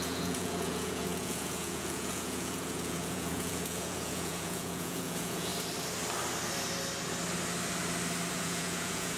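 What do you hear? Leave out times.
Steady drone of running machinery.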